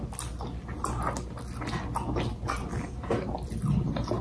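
Close mouth sounds of eating baked fish: chewing, with many faint, irregular wet clicks and smacks.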